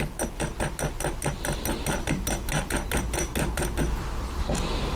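Fast, even ratchet clicking, about six clicks a second with a light metallic ring, as nuts are run down onto the bolts of a scale-model tank's aluminium sprocket hub; it stops about three and a half seconds in, followed by a single knock.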